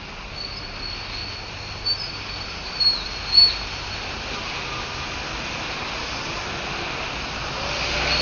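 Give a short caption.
Traffic on a flooded road.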